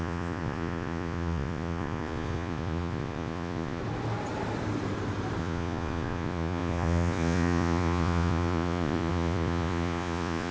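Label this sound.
street traffic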